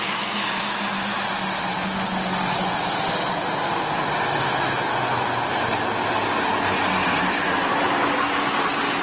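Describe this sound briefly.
Fire engines passing at speed on a wet road: tyre hiss and diesel engine noise.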